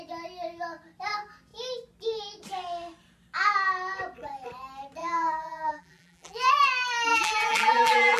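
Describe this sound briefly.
A toddler singing alone, unaccompanied, in short phrases with brief pauses.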